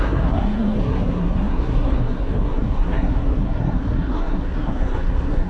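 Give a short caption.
Wind buffeting the microphone on a ship's open deck at sea: a steady, deep rush with no break.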